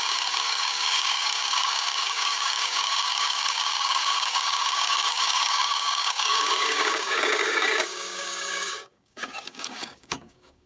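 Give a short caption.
Workshop tool sounds.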